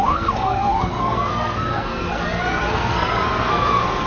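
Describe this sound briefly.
Police vehicle sirens.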